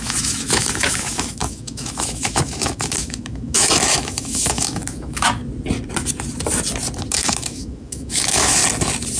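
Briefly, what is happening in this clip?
A trading-card booster pack wrapper being torn open and crinkled in a series of short, irregular rips and rustles.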